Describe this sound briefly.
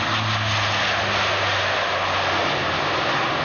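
Four turboprop engines of a Lockheed C-130J Hercules on its landing roll.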